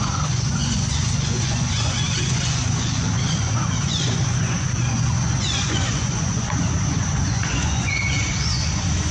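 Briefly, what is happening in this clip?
Short, high chirping calls that fall in pitch, about half a dozen spread through, over a steady high-pitched hum and a low steady rumble.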